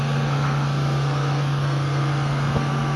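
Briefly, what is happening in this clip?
Steady low machine hum at one constant pitch.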